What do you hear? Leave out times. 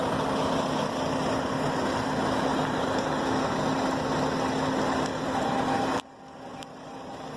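Fire engine's diesel engine running steadily, a constant hum under a noisy background.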